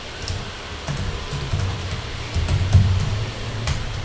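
Computer keyboard typing: faint, scattered keystroke clicks at an uneven pace, over a low hum.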